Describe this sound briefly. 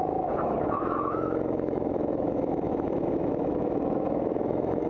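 Go-kart engine running under racing load, heard from the driver's seat, its pitch climbing on the straights and dropping back into the corners.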